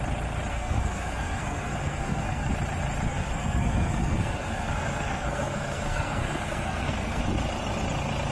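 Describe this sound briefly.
Engine of a tracked paddy combine harvester running steadily at low speed as the machine crawls down steel loading ramps, with a few sharp knocks.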